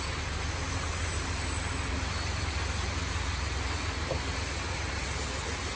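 Passenger train passing close by: a steady, loud, low rumble.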